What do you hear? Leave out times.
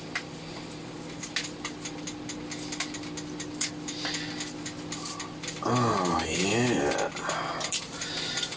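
Celery stalks being cut up over a pot.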